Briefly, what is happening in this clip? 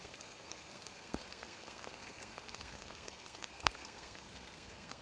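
Steady rain falling.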